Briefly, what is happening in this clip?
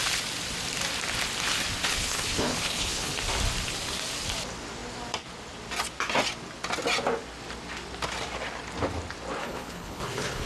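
Pork offal sizzling on a large iron griddle, with scattered sharp clicks and scrapes of utensils on the metal.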